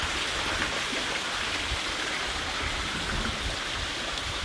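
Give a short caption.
Water dripping and falling inside a disused railway tunnel, a steady rain-like hiss, with irregular low thumps underneath.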